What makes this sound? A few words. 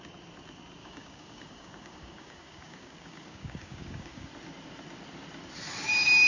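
model steam locomotive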